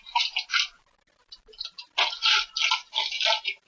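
Foil wrapper of a basketball trading-card pack crinkling and tearing as it is ripped open by hand. It comes in irregular crackly bursts, with a brief lull about a second in.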